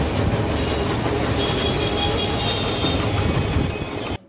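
Steady noisy din of a busy shop open to the street, with road traffic noise. It cuts off abruptly about four and a half seconds in, giving way to the much quieter sound of a small room.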